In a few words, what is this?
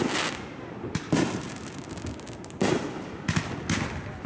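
fireworks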